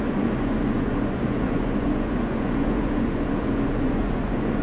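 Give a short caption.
Steady interior noise of an R160A New York City subway car.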